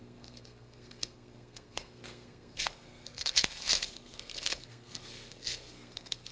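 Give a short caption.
The wrapping of a brand-new sealed pack of playing cards being torn open and crumpled by hand.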